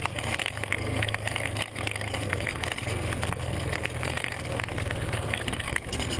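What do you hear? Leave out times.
Off-road vehicle engine running steadily as it drives along a rocky dirt trail, with a low steady drone under a constant rush of wind and gravel noise.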